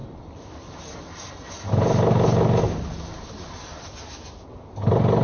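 Small airbrush compressor motor running in two short bursts of about a second each, a low hum, with a fainter hiss of air from the airbrush between them.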